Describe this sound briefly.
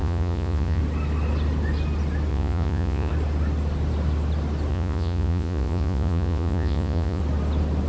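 A rooster crowing several times, with chickens clucking, over a steady low rumble.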